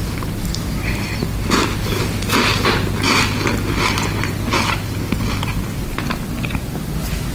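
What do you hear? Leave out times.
Close-up ASMR eating of dragon's beard candy, a sweet of fine pulled-sugar threads around a peanut filling, being bitten and chewed.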